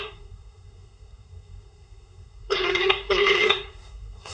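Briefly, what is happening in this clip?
Telephone ringback tone over a phone's loudspeaker.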